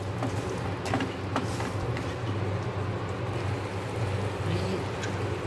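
Wooden spatula stirring and scraping potato halwa in a nonstick kadhai as it cooks down to thicken, with a few light taps on the pan near the start, over a steady low hum.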